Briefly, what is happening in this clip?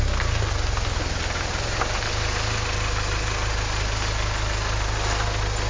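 Honda Integra DC2 engine idling at low revs while the car creeps into a parking spot.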